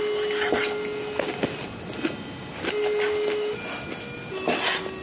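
Scattered light clicks and knocks of a carving knife and fork against a wooden cutting board as a roast is sliced, over a faint steady tone that stops and starts a few times.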